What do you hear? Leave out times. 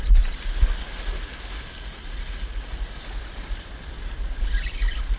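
Small waves washing and splashing against the rocks of a seawall, over a low rumble.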